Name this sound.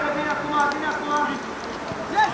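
voices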